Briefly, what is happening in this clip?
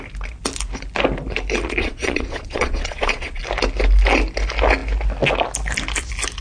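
Close-miked biting and chewing of a cheeseburger heaped with cheese sauce: wet mouth sounds and bites, with many short, sharp clicks at an irregular pace.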